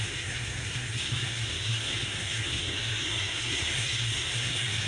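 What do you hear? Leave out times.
Dual-sport motorcycle being ridden, a steady mechanical running sound with a low engine drone.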